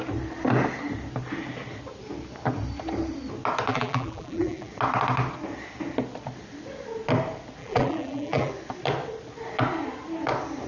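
Silicone pop-it fidget toy bubbles being pushed in by fingers, giving short soft pops. Quick runs of several pops come near the middle, then single pops follow at an even pace, about one every half second to second.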